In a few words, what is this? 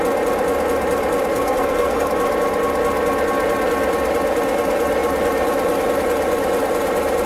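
diesel locomotive engine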